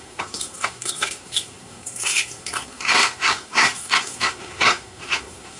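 A mouthful of crunchy Cornados corn snacks being chewed: faint, crisp crunches, coming about three a second and thickest in the middle.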